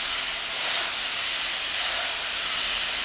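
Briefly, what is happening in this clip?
Kärcher steam cleaner jetting steam through its floor nozzle with a steady hiss.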